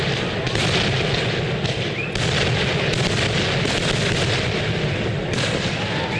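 Aerial firework shells bursting in rapid succession: a continuous rolling barrage of booms and crackle, with sharper bangs about a second in, at two and a half seconds, and twice near the end.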